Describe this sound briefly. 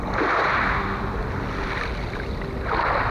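Small waves lapping on a pebble beach.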